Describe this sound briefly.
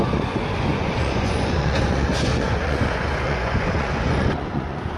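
Steady city traffic rumble.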